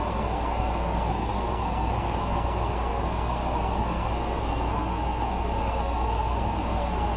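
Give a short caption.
Propane burner firing a thermoelectric generator, running with a steady, unchanging rush heaviest in the low end.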